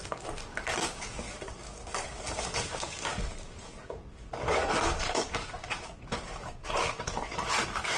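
Trading-card pack wrappers and packaging crinkling and rustling as they are handled, with a few sharp taps, the loudest about five seconds in.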